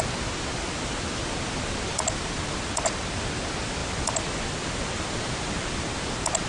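Computer mouse button clicking six times, each click a quick double tick of press and release, over a steady low hiss.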